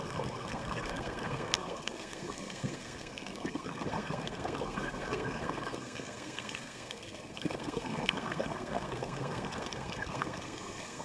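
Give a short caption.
Scuba regulator exhaust bubbles gurgling and rushing, heard underwater.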